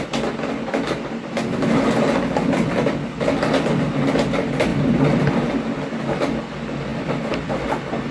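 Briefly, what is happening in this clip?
Steady rain falling, a constant hiss with many sharp, scattered taps of drops striking close by.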